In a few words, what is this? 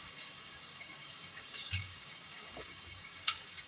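food handling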